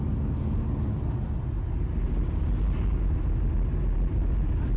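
Steady low rumble of a car driving at road speed, heard from inside the cabin: tyre, road and engine noise.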